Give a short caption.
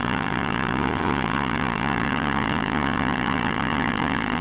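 Tractor engine running steadily as the tractor pushes through deep snow, its revs dipping and recovering a few times.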